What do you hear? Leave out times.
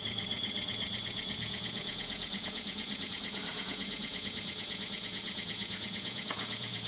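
Homemade pancake electric motor with a slotted copper disc armature running.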